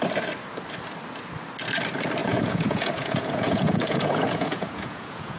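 Hard plastic wheels of a ride-on toy quad rattling and rumbling as it is pushed across wet tarmac and through a shallow puddle, from about one and a half seconds in until about five and a half. A few sharp clicks before that.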